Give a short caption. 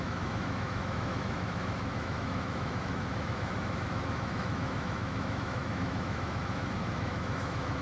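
Amtrak passenger train standing at the platform, its equipment giving off a steady loud hum over a low rumble.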